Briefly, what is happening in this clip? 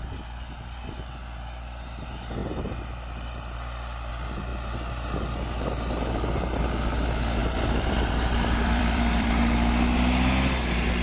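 Massey Ferguson 3060 tractor engine running steadily under load while pulling a disc harrow through ploughed soil, with scattered knocks in the first part.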